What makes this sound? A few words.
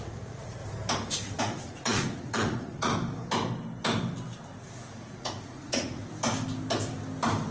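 footsteps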